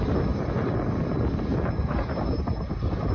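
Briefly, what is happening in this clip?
Double-stack intermodal freight train running past, hauled by two GE ES44AC diesel locomotives: a steady rumble of engines and rolling wagons on the rails.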